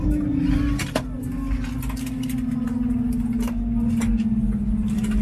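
Airliner engine hum winding down, slowly falling in pitch, over a low cabin rumble, with scattered small clicks and knocks.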